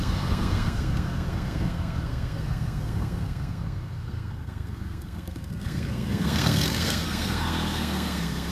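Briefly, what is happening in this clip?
Motorcycle engines running at road speed as a group of bikes rides along a highway, with a steady engine rumble under heavy wind noise.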